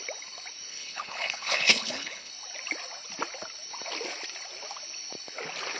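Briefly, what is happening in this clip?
Shallow stream water trickling while a person wades through it.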